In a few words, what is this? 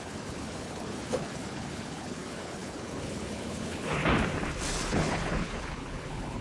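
thunderstorm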